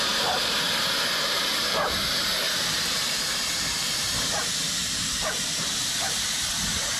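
LMS Black Five steam locomotive 45212 hissing steadily with its cylinder drain cocks open as it moves slowly off along the platform.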